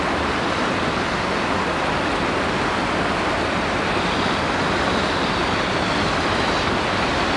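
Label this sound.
steam train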